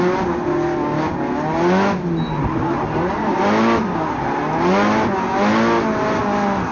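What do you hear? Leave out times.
Drift car engines revving hard, their pitch rising and falling again and again, with tyres squealing.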